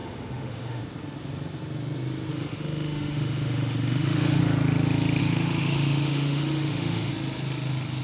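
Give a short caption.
A motor vehicle passing along the street.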